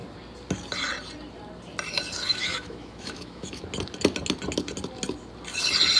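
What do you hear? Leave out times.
Metal fork stirring thick pancake batter in a ceramic bowl: wet scraping strokes in several separate bursts, with sharp clinks of the fork against the bowl.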